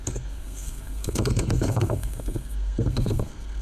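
Typing on a computer keyboard in short runs of key clicks. A few keystrokes come near the start, a quick run from about one to two and a half seconds in, and another short run around three seconds in.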